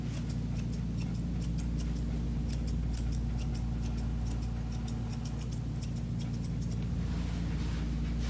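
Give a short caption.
Grooming scissors snipping through a West Highland White Terrier's coat in quick runs of crisp metallic snips, over a steady low hum.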